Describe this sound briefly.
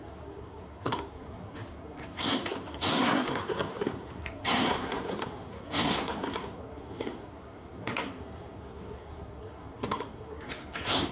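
Domestic sewing machine stitching through cotton fabric, sewing a neck facing onto a suit.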